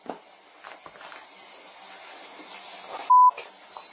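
Steady hiss on the bodycam's audio that slowly grows louder, cut by a short, loud single-pitch censor bleep about three seconds in.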